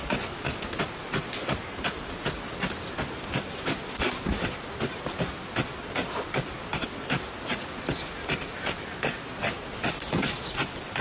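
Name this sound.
digging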